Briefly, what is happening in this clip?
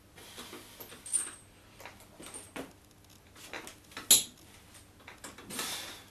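Lifting chains hung on a barbell clinking and rattling as the bar is pressed.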